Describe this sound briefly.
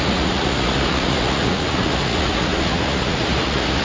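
Steady rush of a river flowing over rocks, a constant even noise.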